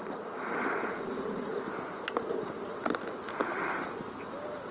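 Snow goose grazing, its bill tearing at grass in a few quick, sharp snaps, the loudest about three seconds in, over a steady background hum.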